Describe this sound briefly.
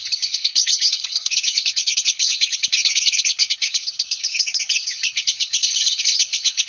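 Fischer's lovebirds chattering.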